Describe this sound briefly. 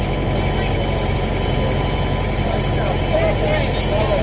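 Outdoor ambience at a busy race transition: a steady low mechanical hum under indistinct voices of the people around.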